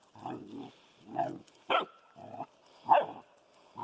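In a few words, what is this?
dog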